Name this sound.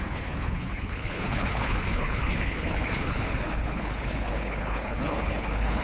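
ambient noise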